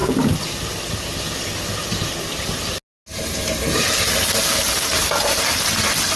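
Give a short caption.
Pabda fish cooking in a pan: frying sizzle.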